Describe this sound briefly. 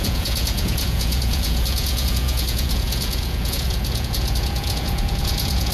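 Scania N94UB single-decker bus running under way, heard from inside the passenger saloon: a steady low engine drone with a fast light rattling over it.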